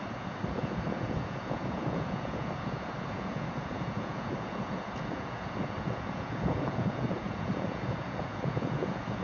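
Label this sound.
vehicle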